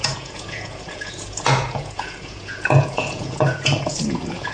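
Slotted metal spatula scraping and clinking against a steel cooking pot and a ceramic plate while lifting cooked chicken pieces out of thick lentils: several sharp knocks, the loudest about one and a half seconds in.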